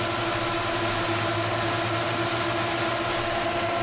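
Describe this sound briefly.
Four Delta AFB1212SH 120 mm fans on a water-cooling radiator running flat out: a steady whoosh of air with a hum of several steady tones.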